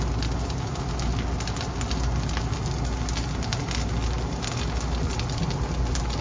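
Spring onion and egg pancake (jeon) frying in oil in a pan, a steady sizzle with frequent small crackles.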